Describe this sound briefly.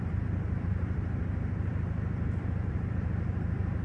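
Panasonic top-loading washing machine on its spin cycle, the tub turning fast: a steady, even motor hum with a strong low tone.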